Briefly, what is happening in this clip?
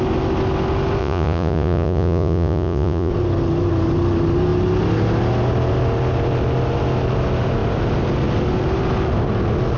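Crate sprint car's V8 engine heard from the cockpit, running hard around a dirt oval.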